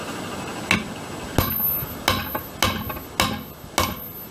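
Hammer blows on the pivot bolt of a Hawk 20 centreboard pivot strap resting over a socket in a bench vise: seven sharp strikes, a little under two a second, starting about a second in, each with a short metallic ring. The bolt is being driven out of its bushing.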